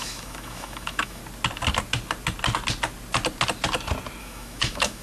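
Computer keyboard keys being typed: a run of quick keystrokes for about four and a half seconds, then one more key press near the end.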